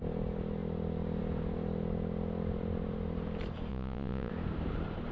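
Yamaha Mio Sporty scooter's single-cylinder four-stroke engine running at a steady cruising speed under way, with wind and road rush. The higher part of the engine note drops away a little past halfway, with a brief faint click.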